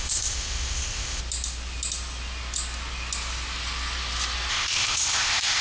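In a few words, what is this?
computer mouse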